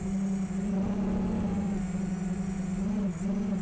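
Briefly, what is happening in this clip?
FPV quadcopter's motors and propellers buzzing loudly, picked up by the onboard camera, with a wavering pitch that rises and falls continually with the throttle over the rush of air.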